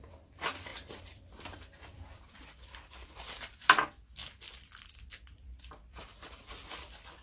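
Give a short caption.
Cardboard box flaps pulled open and plastic wrapping rustled and crinkled by gloved hands, in scattered short rustles.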